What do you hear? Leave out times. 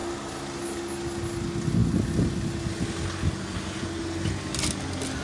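A Transport for Wales Class 175 diesel multiple unit passes over the level crossing.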